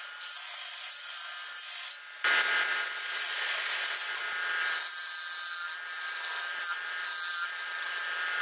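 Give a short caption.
Lathe tool cutting a spinning wooden cup blank: a high scraping cut broken by many brief pauses as the tool lifts off, over a steady whine.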